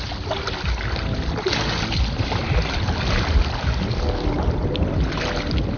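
Wind buffeting the microphone, an uneven low rumble over a steady rushing hiss.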